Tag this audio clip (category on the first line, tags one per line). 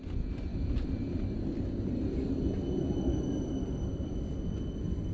Sound effects > Vehicles
rail
tram
vehicle